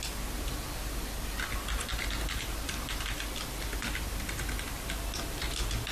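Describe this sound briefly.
Typing on a computer keyboard in quick bursts of keystrokes with short pauses between them, over a low steady hum.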